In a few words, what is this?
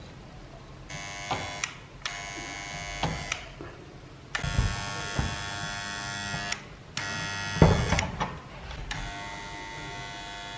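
soldering gun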